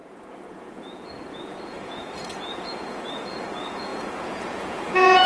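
Steady noise of an approaching SM31 diesel locomotive growing louder, with a small bird chirping repeatedly, about six short chirps. About five seconds in, the locomotive's horn sounds, loud and held, several tones together.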